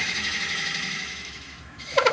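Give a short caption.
Wood rubbing on wood on a running lathe: the spinning hollow vase is pressed against its grain-matched bottom plug to burnish the joint and show where the fit touches. A steady rubbing hiss fades.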